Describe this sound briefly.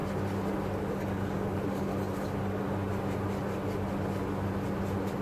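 Paintbrush loaded with blue watercolour stroked in slanting sweeps across watercolour paper, with a few faint ticks, over a steady low hum.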